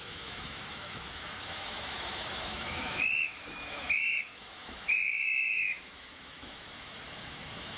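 Steam locomotive whistle giving three high blasts, two short and then one longer, over a steady hiss of steam as the train runs past.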